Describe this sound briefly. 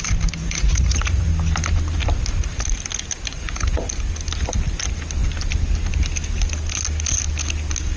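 Small irregular clicks, taps and rattles of a plastic-and-metal roof-rack kayak-lifter clamp being handled and fitted onto a car's roof crossbar.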